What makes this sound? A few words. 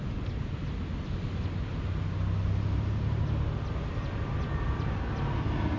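drone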